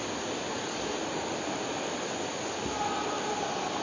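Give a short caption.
Steady hiss of splashing water from a pack of swimmers sprinting freestyle down a pool.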